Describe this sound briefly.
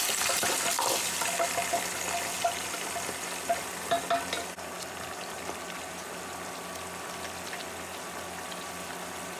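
Garlic and onion sizzling in hot oil in a wok while a wooden spatula stirs and knocks against the pan.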